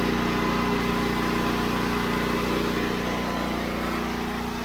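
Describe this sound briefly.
Honda IGX800 EFI V-twin engine running steadily while driving a pressure-washer pump.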